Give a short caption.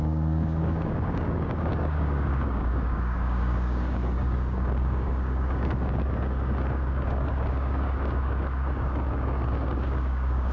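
A Borla aftermarket exhaust on a 2010 Toyota Corolla XRS's 2.4-litre four-cylinder, heard right at the tailpipe while driving, with wind and road rush.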